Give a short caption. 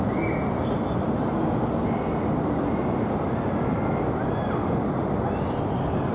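Steady outdoor background rumble, with a few short high bird chirps scattered through.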